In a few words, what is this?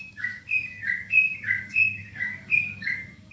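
bird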